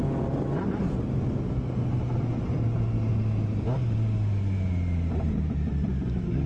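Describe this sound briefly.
Motorcycle engine running under way at steady revs.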